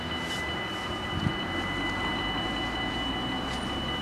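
Dutch AHOB level-crossing warning bells ringing steadily as a continuous high tone while the barriers are down, with one short knock about one and a half seconds in.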